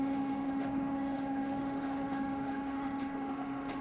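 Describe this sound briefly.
Sugarcane crusher running with a steady mechanical hum while cane stalks are fed through its rollers and crushed, with a few short sharp cracks along the way.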